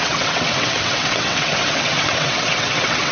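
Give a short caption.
Steady rushing of a flowing forest stream, with a few abrupt small shifts in level.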